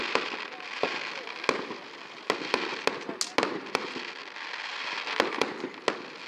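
Fireworks display: aerial shells bursting in a rapid, irregular series of sharp bangs, about fifteen in all, over a continuous crackling hiss.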